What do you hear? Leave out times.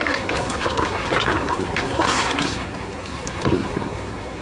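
Curried chickpeas and potatoes simmering in a metal pot while a silicone spatula stirs through them, with liquid sloshing and the spatula now and then knocking and scraping against the pot.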